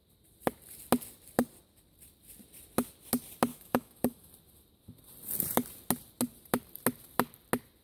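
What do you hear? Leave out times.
Fixed-blade bushcraft knife chopping into a thin upright wooden branch.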